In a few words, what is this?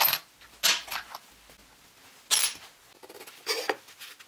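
bandsaw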